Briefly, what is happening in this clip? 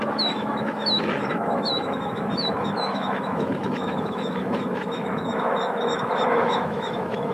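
Killdeer calling.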